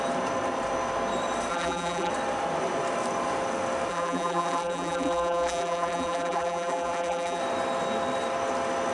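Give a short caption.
Horizontal flow-wrap packaging machine running: a steady mechanical whir with several steady whining tones and occasional sharp clicks.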